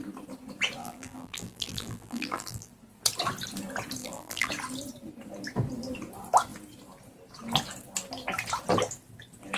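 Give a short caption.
Magpie ducklings splashing and paddling in shallow bathtub water.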